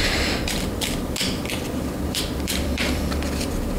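Tarot cards handled in the hands, giving a short soft rustle and then faint, irregular sharp clicks as the cards snap against each other.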